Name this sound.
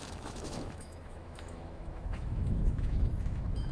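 footsteps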